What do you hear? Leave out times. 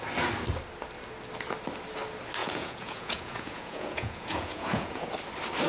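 Cardboard product box handled on a wooden tabletop.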